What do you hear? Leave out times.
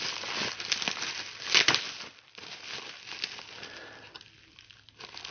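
Bubble wrap crinkling and crackling as hands dig through it inside a cardboard box.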